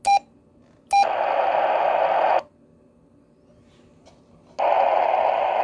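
President Walker II CB radio clicking through channels: a short beep at each channel change, with bursts of receiver static from its speaker between them. One burst runs about a second and a half and cuts off abruptly; the next starts near the end.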